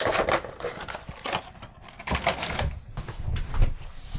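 Clear plastic packaging crinkling and rustling as it is handled, with a few dull thuds on the wooden tabletop about three and a half to four seconds in.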